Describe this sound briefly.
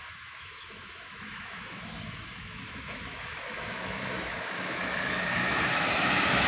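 Cargo truck climbing the bend and passing close.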